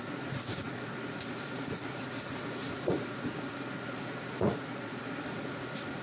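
Two Maine Coon cats wrestling on a wooden floor: faint high-pitched squeaks in a quick run of short bursts, one more a little after four seconds in, and two soft thumps about three and four and a half seconds in.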